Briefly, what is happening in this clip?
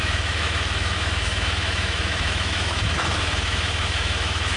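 Farm tractor engine idling steadily.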